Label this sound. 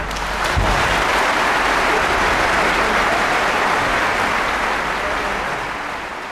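applause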